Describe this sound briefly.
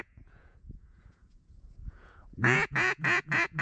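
Duck call imitating a mallard hen, blown close by.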